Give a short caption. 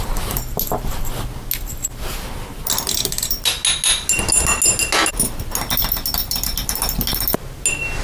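Metal spatula stirring a liquid in a glass beaker, clinking and scraping against the glass with faint ringing.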